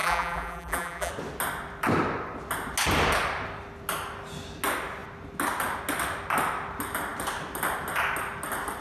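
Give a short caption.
Table tennis rally: a celluloid-type ball struck by rubber-faced rackets and bouncing on the table, a steady run of sharp clicks.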